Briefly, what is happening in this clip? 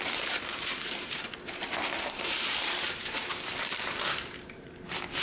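Paper packaging crinkling and rustling as a shoe box is unpacked by hand.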